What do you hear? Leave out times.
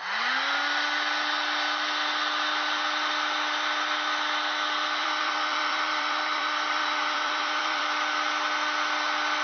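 Electric heat gun switched on.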